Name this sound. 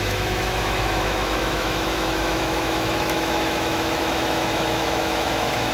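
engine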